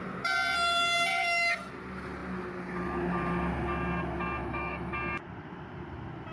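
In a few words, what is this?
truck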